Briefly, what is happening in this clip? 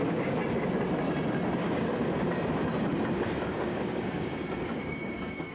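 Loud passing freight cars of a CSX train, their steel wheels rolling over the rail.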